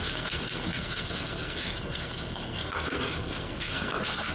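A spice shaker of seasoning shaken over raw meat: a fast, even rattle of granules for about two seconds, then a few light clicks and knocks as the shaking stops.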